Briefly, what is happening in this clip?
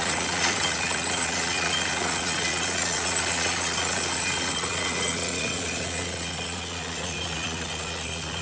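Truck-mounted borewell drilling rig running steadily with a constant low hum, while air-blown water and rock cuttings spray out of the bore and splash onto the ground.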